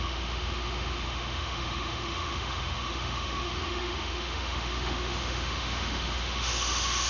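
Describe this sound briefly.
Steady machinery hum of a large warehouse store.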